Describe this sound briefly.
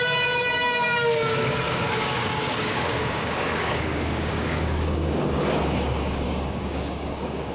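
Indian Railways electric locomotive horn sounding a long note.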